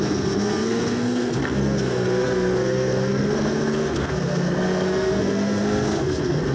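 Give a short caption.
Volvo 240 rally car's engine heard from inside the cabin, pulling hard with its pitch climbing and dropping again and again through gear changes and lifts on a gravel stage.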